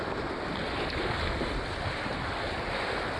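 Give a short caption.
Whitewater rapids rushing and breaking around a kayak's hull, heard from the cockpit at water level as a loud, steady roar of churning water. Gusts of wind buffet the microphone underneath.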